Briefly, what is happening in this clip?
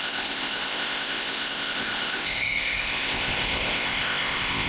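AV-8B Harrier II's Pegasus turbofan running at high power, a loud steady jet rush with a high turbine whine.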